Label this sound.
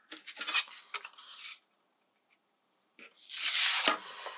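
bone folder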